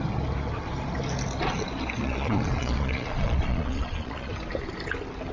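Water from a stone fountain pouring and trickling steadily into its basin.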